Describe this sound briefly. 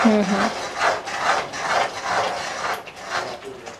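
Wooden spatula stirring and scraping thick curry gravy around a metal kadai, in repeated rubbing strokes.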